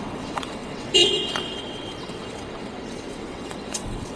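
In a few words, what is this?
outdoor ambience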